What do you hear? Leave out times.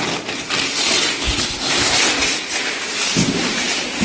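Paper towels rustling as they are handled and pulled from a wall dispenser, with a few small clicks and several dull low thumps.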